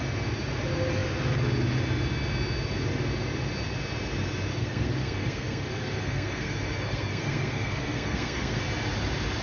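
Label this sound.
background rumble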